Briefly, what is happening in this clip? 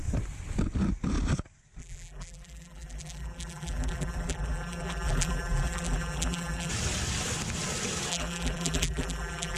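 Steady rush and trickle of rainwater running into a roadside culvert drain, under a low outdoor rumble.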